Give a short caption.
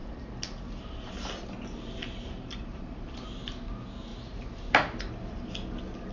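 Small clicks and soft squishing of fresh longans being cracked open and peeled by fingers.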